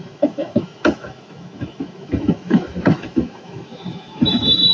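Computer keyboard being typed on: irregular clicks of single keys, with a quicker run of presses in the middle. A faint, steady high-pitched tone comes in near the end.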